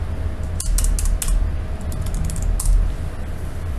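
A few quick computer-keyboard key clicks, a short cluster about one to one and a half seconds in and one more near three seconds, as a name is typed in. Under them runs a steady low hum.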